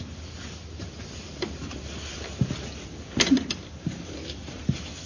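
Harness being handled: scattered light clicks and knocks from leather straps and metal clips and rings, loudest about three and a half seconds in and again near the end.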